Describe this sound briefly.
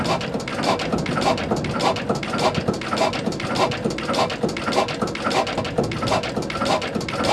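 1928 MODAG D4 stationary engine running steadily.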